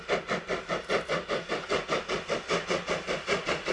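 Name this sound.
steam locomotive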